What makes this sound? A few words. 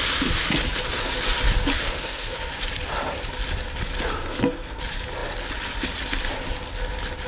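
bicycle tyres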